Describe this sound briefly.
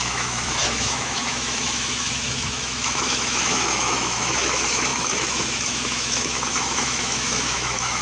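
Concrete pump's diesel engine running steadily, with a few short knocks and scrapes from tools working the wet concrete.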